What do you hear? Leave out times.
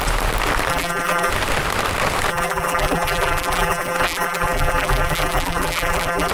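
Light rain pattering steadily on an umbrella: a dense, even patter of many small drops.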